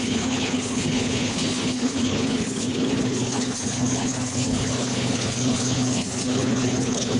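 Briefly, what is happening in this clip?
Vertical three-side-seal sachet packing machine running: a steady mechanical hum with regular ticks as it cycles through its filling and sealing strokes.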